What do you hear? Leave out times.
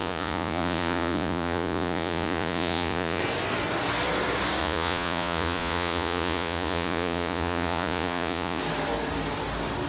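Many dirt-track race car engines running together as the field circles the oval, loud and steady.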